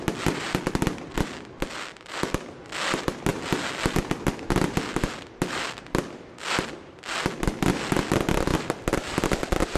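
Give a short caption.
Aerial fireworks display: a dense, continuous barrage of shells bursting.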